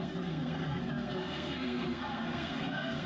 Plumlovska, Sound Booth
Its site-specific sound instalation. Sounds of energic big cities inside bus stops and phone booths in small town.
Original sound record of Prague by
Jakub Jansa